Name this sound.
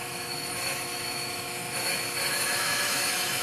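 bandsaw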